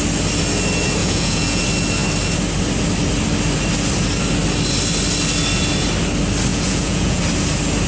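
Multi-blade wood block cutting saw running, a loud steady machine drone with a faint high whine in the first few seconds.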